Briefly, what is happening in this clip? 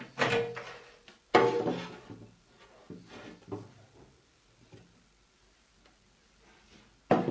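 Metal tools and parts being handled on a workbench by the lathe: a run of light clicks and clinks.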